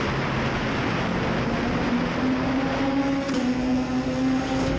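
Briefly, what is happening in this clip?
Inline-four superbike engine under hard acceleration, its note climbing and stepping in pitch as it is quickshifted up through the gears.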